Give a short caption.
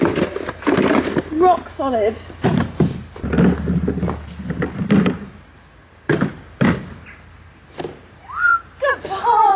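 Manure rake and scoop knocking and scraping on frosty ground while a paddock is poo-picked: many short, irregular thunks and scrapes.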